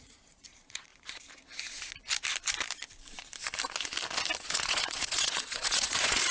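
Folded paper gift bag being unfolded and opened by hand: paper rustling and crinkling that starts about one and a half seconds in and grows louder toward the end.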